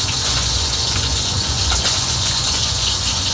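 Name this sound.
background noise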